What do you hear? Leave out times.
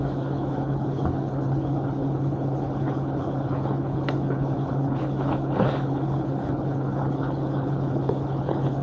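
A steady low hum throughout.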